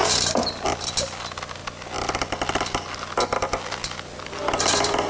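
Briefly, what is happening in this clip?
Rattling, scraping clatter.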